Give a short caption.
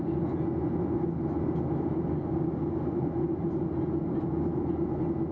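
Steady cabin noise inside a Boeing 737-800 in flight: the drone of its CFM56-7B turbofan engines and the airflow over the fuselage, with a strong low hum running through it.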